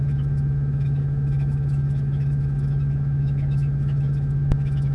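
Steady low drone of a semi truck's engine running, heard from inside the cab, with faint light ticks and rattles and one sharp click near the end.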